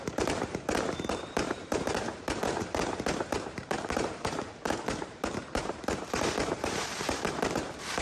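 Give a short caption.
Aerial fireworks display: a dense barrage of shell bursts.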